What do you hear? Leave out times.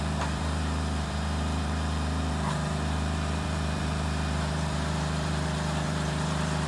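Ride-on deep drill aerator's engine running at a steady speed.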